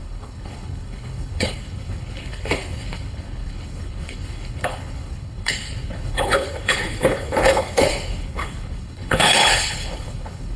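Metal clinks and knocks as steel parts are handled on a milling machine's vise and table: single taps at first, a quick run of clinks past the middle, and a louder, ringing metal clank near the end.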